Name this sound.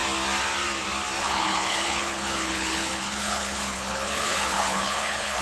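tractor engine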